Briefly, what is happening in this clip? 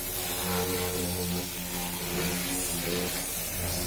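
Pressure washer running: the motor-driven pump hums steadily while the water jet hisses against the wheel and tyre.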